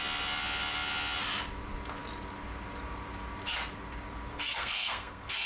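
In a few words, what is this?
drill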